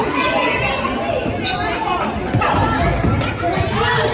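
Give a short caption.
Basketball bouncing on a hardwood gym floor during live play, with spectators talking and calling out over it, echoing in the large gym.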